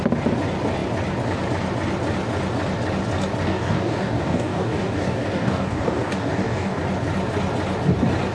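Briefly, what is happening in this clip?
A fishing boat's engine running steadily with a low rumble.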